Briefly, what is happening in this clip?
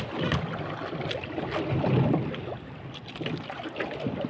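Wind buffeting the microphone and waves slapping against the hull of a small boat at sea, with irregular knocks and splashes.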